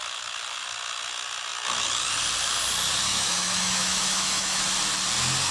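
Whirring of a small DC motor driven up to high speed as a generator. About one and a half seconds in it grows louder, and a high whine rises in pitch, then holds steady over a low hum.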